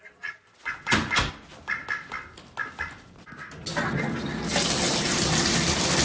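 Pet duck giving several short quacks, then a bathtub faucet turned on about three and a half seconds in, its water running steadily.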